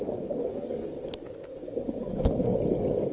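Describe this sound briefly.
Scuba diver breathing through a regulator underwater.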